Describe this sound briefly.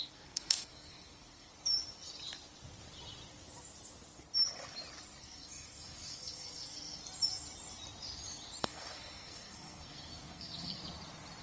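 Carp splashing at the surface of the canal.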